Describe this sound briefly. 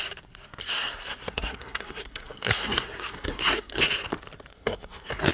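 Handling noise on a small onboard camera's microphone: fingers rubbing and scratching over the camera body and lens, an irregular run of scrapes, crackles and clicks.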